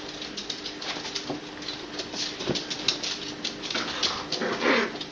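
Yorkshire terrier puppies playing: quick clicks and scrabbling of small claws on a laminate floor, with a few short puppy growls about three and a half to four and a half seconds in.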